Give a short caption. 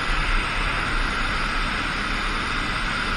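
Steady rush of water pouring over a river spillway.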